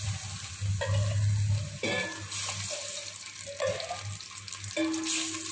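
Cooking oil heating in a wide metal pot, with a steady hiss of sizzling. Three or four sharp taps break through it.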